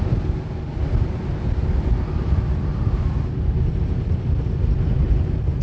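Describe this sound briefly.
Bass boat's outboard engine running across the water, with wind and water noise.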